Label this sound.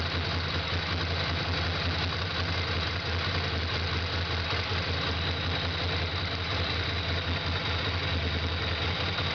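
motorcycle engine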